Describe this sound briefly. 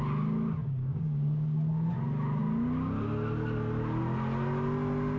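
A drift car's engine revving up and down over and over while the tyres squeal through a drift.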